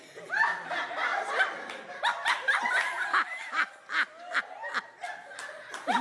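A group of young people laughing together, several voices overlapping in short bursts, swelling about half a second in.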